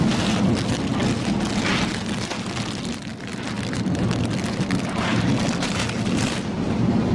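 Supermarket background noise: a steady low rumble with scattered brief crackling rustles.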